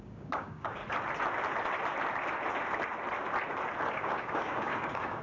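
Audience applauding: a couple of separate claps, then a dense, steady round of applause that dies away near the end.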